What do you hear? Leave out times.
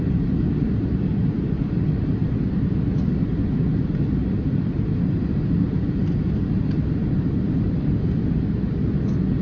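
Steady low rumble inside the cabin of a Boeing 787-8 airliner in descent, heard from a seat over the wing.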